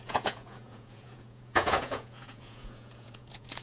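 Foil hockey card packs being handled: a few light clicks and a short rustling knock, then crinkling of a foil pack wrapper starting near the end.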